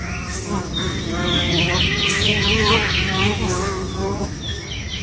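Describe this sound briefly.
Honeybees buzzing faintly at a hive entrance.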